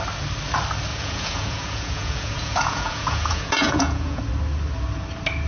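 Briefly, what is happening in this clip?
Whole shrimp sizzling in an aluminium pot.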